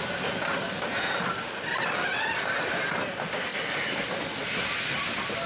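Beyer-Garratt steam locomotive 6029 rolling past at low speed: steady hissing steam with scattered clanks and knocks from its running gear on the rails, and a few short squeaks about one and a half seconds in.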